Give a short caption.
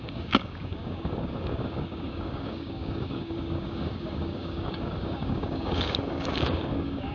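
Wind buffeting the microphone and water rushing past the hulls of a Hobie 20 catamaran sailing at speed, with a steady low hum that comes and goes and a few sharp clicks from the boat.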